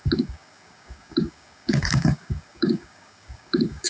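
Separate clicks of a computer keyboard and mouse, fairly faint, with a quick run of three or four about two seconds in.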